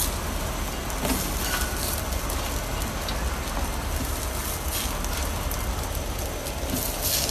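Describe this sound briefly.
Marinated head-on shrimp sizzling faintly on a hot grill mat as they are laid down one at a time, with a few brief soft taps.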